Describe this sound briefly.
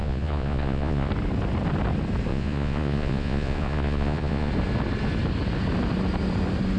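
Kawasaki Z900RS Cafe's inline-four engine running at steady road speed, heard from the rider's position with heavy wind noise on the microphone.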